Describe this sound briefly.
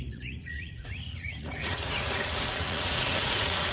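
Garden hose watering wand spraying water onto the soil of a potted plant.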